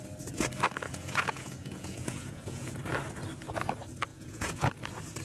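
Hands crushing and crumbling lumps of dry clay dirt: crunchy crackling and gritty rustling, with sharper cracks about half a second in and again about four and a half seconds in.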